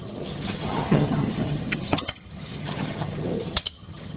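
Metal tongs clinking against a metal tray while pieces of a large grilled sandwich are set in place. There are sharp clinks in quick pairs, one pair about two seconds in and another near the end.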